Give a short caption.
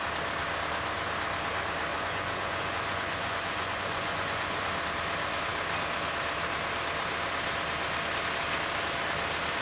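Diesel engines of wheel tractor-scrapers running steadily as they move and cut earth, a constant drone with no change in pitch or level.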